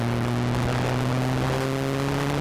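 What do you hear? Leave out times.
Ford Fiesta XR2i's 1.8 16-valve four-cylinder engine heard from inside the cabin on track.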